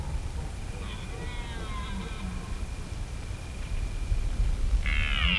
Sound effects > Animals
250910 22h43 Gergueil D104 - Brame
Subject : Stag bellowing in Gergueil. Sennheiser MKE600 with stock windcover. P48, no filter. A manfroto monopod was used. Weather : Processing : Trimmed and normalised in Audacity. Notes : Electric poles were close. So there's a slight buzz :/ Other spots we tried didn't have much activity or too much wind.